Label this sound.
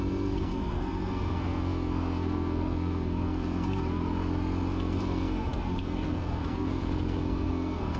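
motorcycle engine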